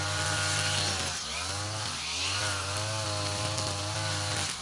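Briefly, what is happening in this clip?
Backpack brush cutter's petrol engine running at high speed while cutting grass with nylon trimmer line.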